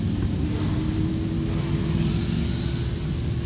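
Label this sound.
motorcycle engine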